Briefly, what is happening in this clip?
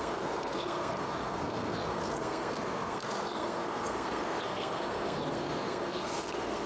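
Two dogs play-fighting on gravel: scuffling and gravel crunching under their paws and bodies, with a few short vocal sounds from the dogs.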